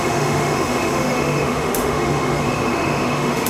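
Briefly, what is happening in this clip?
Steady mechanical hum and hiss from a fan or motor, with a few faint sharp snips of kitchen scissors cutting through king crab shell.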